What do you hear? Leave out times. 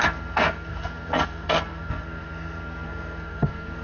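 Kitchen work at the counter.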